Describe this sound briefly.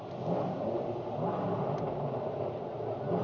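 Mercedes-AMG A35's turbocharged four-cylinder engine heard from inside the cabin as the car accelerates.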